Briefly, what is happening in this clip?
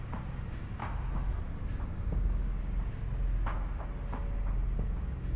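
Car engine running with a steady low rumble, with street noise and indistinct voices over it.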